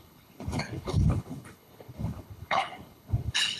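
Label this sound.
handling noise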